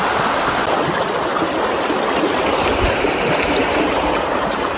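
Shallow river running steadily over stones and rocks.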